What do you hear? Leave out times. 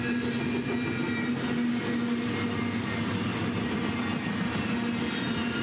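Double-stack intermodal train of loaded container well cars rolling past: the steady run of steel wheels on the rails and the cars rattling, with a steady hum.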